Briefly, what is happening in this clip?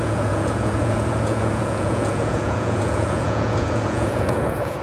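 Tram running, heard from inside the car: a steady low hum and rumble of the tram in motion.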